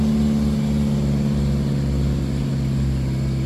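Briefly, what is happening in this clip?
Truck engine running at a steady speed, heard from inside the cab while driving, with an even pitch throughout.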